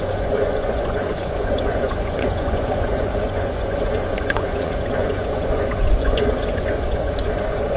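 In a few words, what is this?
ambient noise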